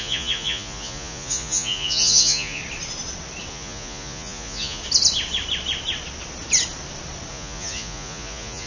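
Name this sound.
songbird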